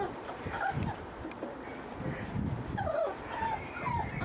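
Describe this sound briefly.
Young puppies whining.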